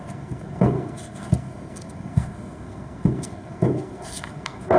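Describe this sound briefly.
Glue stick and paper cards handled on a tabletop: a few sharp taps and knocks.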